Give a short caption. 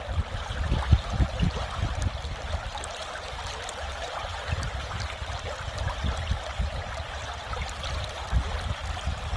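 Shallow creek flowing over a stony riffle: a steady rush of running water, with uneven low rumbling underneath.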